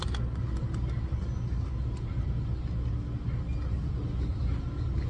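Steady low rumble of supermarket background noise, with a few faint rustles and ticks.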